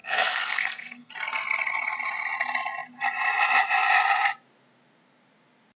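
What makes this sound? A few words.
tiger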